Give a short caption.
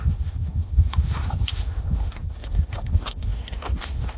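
Gloved hand handling a cut plastic bottle and the soil around green onions planted in it.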